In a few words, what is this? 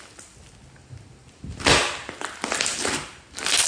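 slime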